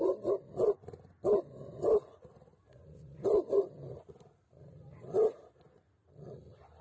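A young Sarabi dog (Iranian mastiff) barking: a quick run of barks, then single barks every second or two, growing fewer and weaker toward the end.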